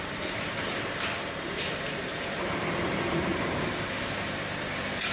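Automatic bottling line running: the capping machine and bottle conveyor give a steady mechanical hum, with scattered clicks and one sharp click about four and a half seconds in.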